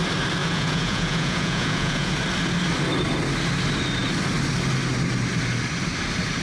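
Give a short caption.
Motorcycle engine running steadily under heavy wind rush on the camera microphone while riding.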